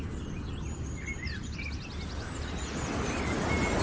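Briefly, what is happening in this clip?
Outdoor ambience.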